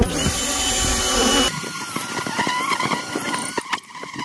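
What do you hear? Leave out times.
Many Africanized honeybees (killer bees) buzzing loudly close to the microphone, with bees sweeping in and out: a defensive colony disturbed by holes drilled into its cavity. A cordless drill runs in short spells among the buzzing.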